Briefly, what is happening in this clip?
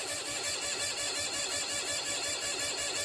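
Bolens QT16 tractor's starter cranking the cold engine with the choke on, a fast, even chugging that goes on without the engine catching.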